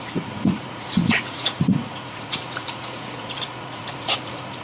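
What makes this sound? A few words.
handling noise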